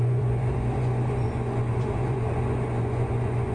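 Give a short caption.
Detroit Diesel 6V92TA two-stroke V6 diesel of a 1990 Orion I transit bus, heard from inside the cabin, running steadily with a low, even drone as the bus slows to a stop.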